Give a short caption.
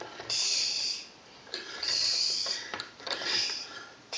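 A young child making short breathy, hissing noises with his mouth, about five in a row with brief pauses between.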